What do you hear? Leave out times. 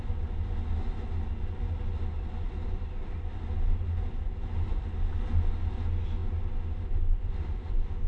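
Wind buffeting the microphone of a camera on a bicycle coasting downhill at speed, a steady, uneven low rumble.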